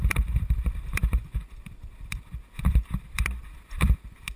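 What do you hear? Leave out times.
Mountain bike rolling over rough dirt singletrack: a low, uneven rumble from the tyres on the trail, with frequent sharp rattles and knocks from the bike over bumps.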